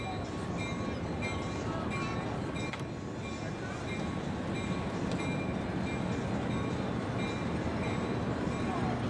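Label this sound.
train wheels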